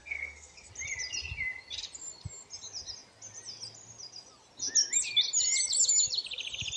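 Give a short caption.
Songbirds singing, one phrase after another, many of them fast trills of repeated high notes mixed with warbling.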